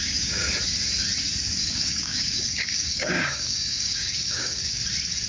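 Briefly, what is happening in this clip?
Steady high-pitched chorus of insects, with scattered short knocks and clicks over it.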